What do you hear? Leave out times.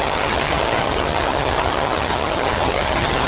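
Steady rushing of water from a mountain stream.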